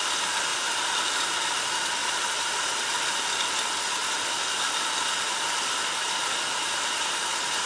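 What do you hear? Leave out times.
Steady hiss with faint, steady whining tones, the running noise of an underwater camera rig on the seabed.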